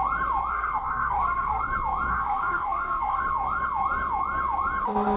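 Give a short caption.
Fire truck siren on an emergency run.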